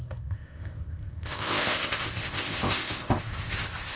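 A plastic bag and tissue paper rustling and crinkling as they are handled, starting suddenly about one and a half seconds in and carrying on loudly.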